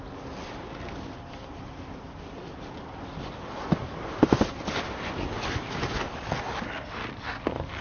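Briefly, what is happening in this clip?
Camera handling noise and rustling movement.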